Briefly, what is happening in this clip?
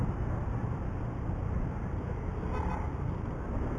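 Motorcycle running along in traffic, a steady engine and road noise.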